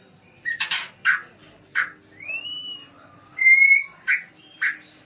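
A breeding pair of white-rumped shamas calling: clear whistled notes, some gliding up or down in pitch, between short, harsh chattering calls about a second and a half, one, one and a half, four and four and a half seconds in.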